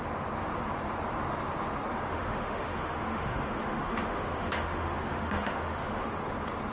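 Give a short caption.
A metal spoon clicking a few times against a plastic tub and bamboo leaf as pork filling is scooped into a rice-filled leaf cone, over steady background hiss.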